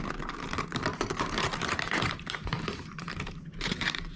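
Thin clear plastic zip-lock bag crinkling and crackling in a dense run of small clicks as a wire shad drift trace is slipped into it by hand, easing off briefly near the end.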